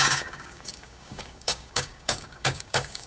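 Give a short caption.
Hot wood embers being scooped with a metal scoop into a cast iron grill: many light, irregular clinks and crunches of coals.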